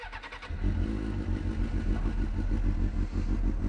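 Motorcycle engine sound: a clattering start, then about a second in the engine comes in loud and runs on with a steady low throb.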